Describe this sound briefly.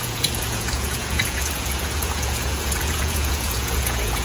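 Water from a small garden fountain trickling and splashing into its stone basin, over a steady low rumble.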